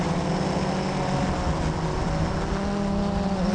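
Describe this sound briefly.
Model plane's motor and propeller droning close to an onboard camera, with a rushing wind noise.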